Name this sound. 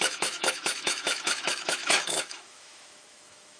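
model engine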